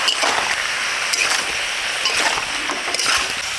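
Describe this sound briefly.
A splash of water hitting hot oil and spices in a wok hisses and sizzles loudly, the sizzle slowly dying down. A metal spatula scrapes and clinks against the pan now and then as the pieces are stirred.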